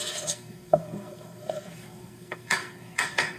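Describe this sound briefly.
A spoon clinking and scraping against a stainless steel mixing bowl and a metal muffin tin as batter is scooped into the cups: irregular sharp clinks with softer scraping between them.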